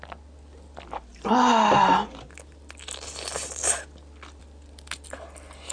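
Mukbang eating sounds: a loud satisfied 'aah' after a swig from a can, then slurping and gnawing on a spicy chicken foot, with small wet clicks and crunches of chewing.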